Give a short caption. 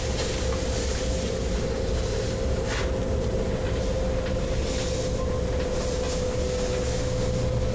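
Steady hum inside a moving gondola cabin travelling along its cable: a constant mid-pitched tone over a low rumble.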